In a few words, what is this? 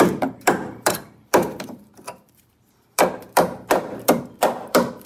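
hammer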